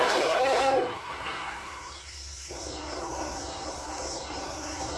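A diesel locomotive horn sounds one short blast lasting about a second. After a brief gap, a second locomotive horn, a Nathan K5LLA five-chime on an approaching train, sounds one long steady blast over a low rumble and a pulsing high hiss.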